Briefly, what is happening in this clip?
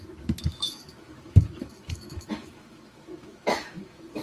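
Soft thuds of cats getting up and moving on a wooden floor.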